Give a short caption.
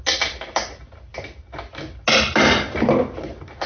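Irregular light clicks and taps of hand tools and small parts being handled while swapping a lawn mower's spark plug.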